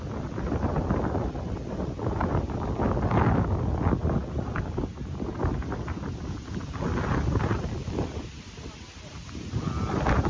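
Gusting wind buffeting the phone microphone, rising and falling in uneven surges, with indistinct voices of people talking in the background.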